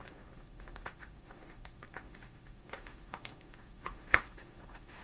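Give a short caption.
Foil-lined Digimon trading card booster pack wrapper crinkling and crackling in the hands as it is peeled open.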